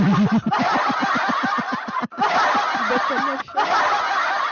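A woman laughing hard into a microphone, a quick string of breathy laugh pulses at first, then longer wheezing laughter broken by two short catches of breath.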